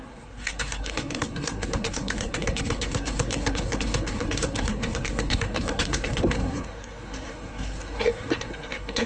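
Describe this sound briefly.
A deck of tarot cards being shuffled by hand.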